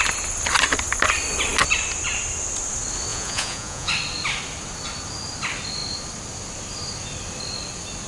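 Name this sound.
insects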